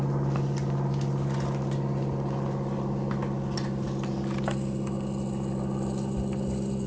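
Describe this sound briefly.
Flying insects buzzing: a steady, even drone with no break.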